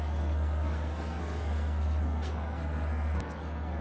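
Steady low rumble with hiss, like motor or traffic noise, without speech. It changes abruptly about three and a half seconds in.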